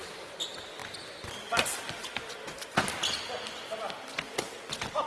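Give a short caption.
Handballs bouncing and smacking on a wooden sports-hall floor as players dribble and run a drill.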